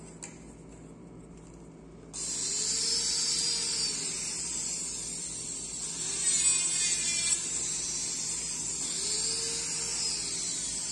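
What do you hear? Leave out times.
Dental lab micromotor handpiece with a carbide burr grinding and trimming the acrylic plate of an upper orthodontic retainer.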